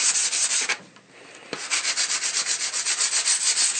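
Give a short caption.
Sandpaper rubbed by hand along a composite hockey stick shaft in quick back-and-forth strokes, scuffing the finish before spray painting.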